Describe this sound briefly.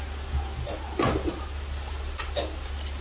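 Kitchen knife cutting pieces off an aloe vera leaf.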